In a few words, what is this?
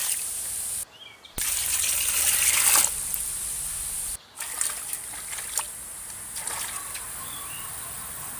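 running water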